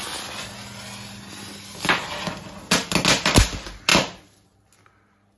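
A Blitz-Knatterball, a small crackling-ball firework, its lit fuse hissing and spraying sparks for about two seconds, then going off in a rapid string of sharp crackling bangs, loudest about three and a half seconds in. It cuts off suddenly after about four seconds.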